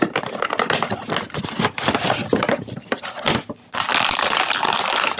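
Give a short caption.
Toy packaging being opened: a cardboard box and a clear plastic blister tray crinkling, rustling and tearing, with small clicks and taps.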